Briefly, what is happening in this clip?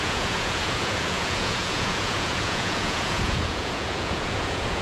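Waterfall rushing steadily, an even wash of water noise.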